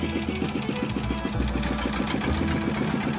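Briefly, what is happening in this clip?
Inboard engine of a small wooden fishing boat running steadily under way, with a rapid, even beat.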